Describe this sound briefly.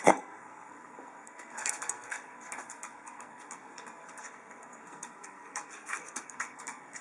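A small dog moving about on a desk: scattered light clicks and taps from its claws and the things it brushes.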